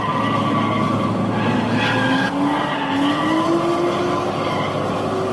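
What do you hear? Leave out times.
BMW E36 M3 drifting, its tyres squealing over an engine note that climbs slowly and wavers, heard from inside a following car.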